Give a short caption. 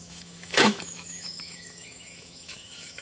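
Outdoor ambience: a steady high insect trill with scattered bird chirps.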